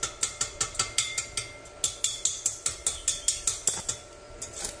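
Stick-welding electrode being tapped and scratched against a steel tube to strike the arc: a rapid, irregular run of sharp clicks and snaps, about six a second, that thins out near the end.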